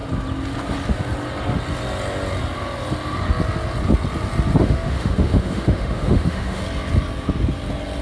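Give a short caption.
Outboard motors on a passenger speedboat running at speed: a steady engine drone whose pitch shifts a little. Wind buffets the microphone over it.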